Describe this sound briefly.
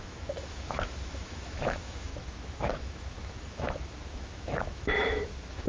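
A person gulping down a drink in one long go.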